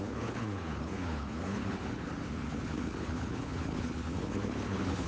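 Car engine running and being revved up and down repeatedly, with a little helium fed into its air intake. The helium makes at most a slight, barely audible change to its sound.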